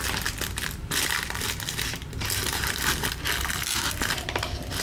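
Small clear plastic bag of screws and wall plugs being handled, the plastic crinkling in an irregular run of crackles.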